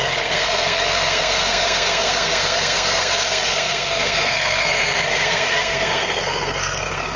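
Electric chop saw switched on right at the start, its motor whining up to speed within about a second and then running freely without cutting. This is the start that draws the inverter's inrush current. A diesel truck engine idles underneath.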